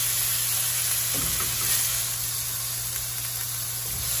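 Hot skillet sizzling steadily where chicken has been pan-frying, with a light knock about one and a half seconds in.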